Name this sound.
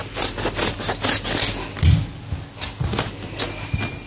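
scissors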